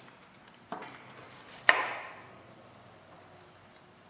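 Heavy-cable crimping pliers closing on a brass ferrule over a rubber gas hose: a small click about a second in, then one loud sharp click near two seconds as the crimp is made, ringing out briefly, with light ticks of the tool being handled.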